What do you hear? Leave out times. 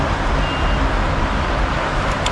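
Car driving, with steady engine and road noise.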